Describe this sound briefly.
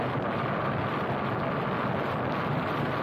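Steady wind rushing over the microphone of a roof-mounted camera on a moving car, with road noise from the car underneath.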